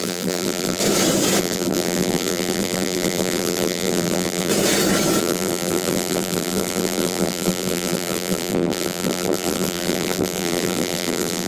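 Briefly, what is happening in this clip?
Dental bench lathe running steadily while an acrylic denture is pressed against its spinning polishing wheel: a continuous rubbing, rasping hiss over the motor's hum.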